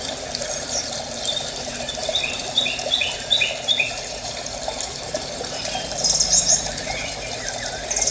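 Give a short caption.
Birds chirping in short, quick runs of high notes several times over a steady hiss of running water.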